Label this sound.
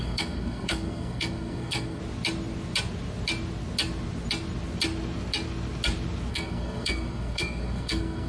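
ticking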